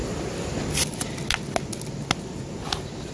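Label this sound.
chilies in mortar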